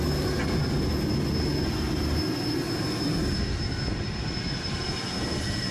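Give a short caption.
Airport apron noise: a continuous rushing rumble with a thin, steady high-pitched whine over it, as from aircraft or ground machinery running nearby.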